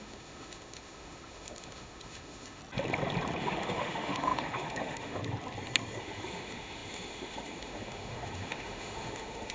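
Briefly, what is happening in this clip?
Underwater bubbling and rushing of a scuba diver's exhaled breath from the regulator.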